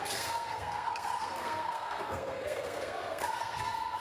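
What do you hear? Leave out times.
A basketball being dribbled and bounced on a hardwood gym floor during play, with many voices from players and spectators echoing in the large gym.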